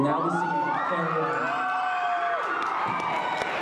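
A school concert audience cheering and shouting, many voices overlapping in long held whoops and calls at a steady, loud level.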